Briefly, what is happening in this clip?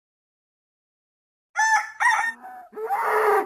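Rooster crowing.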